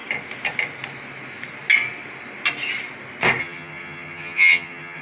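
Metal spatula clinking and scraping against a tawa as it presses a paratha: a scattering of light ticks, then three louder sharp clinks about two, three and a half and four and a half seconds in.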